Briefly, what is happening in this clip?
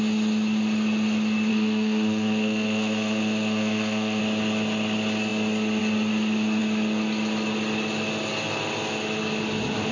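Electric wood planer (randa machine) running at full speed: a steady motor hum with overtones and a high whine from the spinning cutter block.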